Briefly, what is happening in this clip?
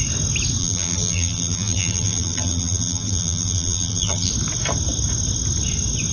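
Young chickens peeping in short, scattered chirps throughout, over a steady high-pitched whine and a low rumble.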